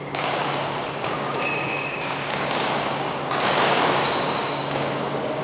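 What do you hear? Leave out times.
Badminton rally: rackets striking a shuttlecock as a string of sharp hits, with short high squeaks of shoes on the court floor.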